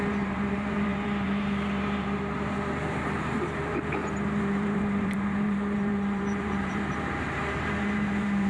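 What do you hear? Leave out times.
Claas Jaguar 870 forage harvester and the tractor alongside it working a grass swath, a continuous machinery drone with a strong steady hum.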